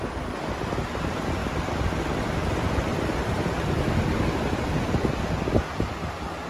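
Comfort Zone Aerospeed box fan running, a steady rush of air that grows louder in the middle as the microphone nears the grille. A couple of brief knocks a little past five seconds in.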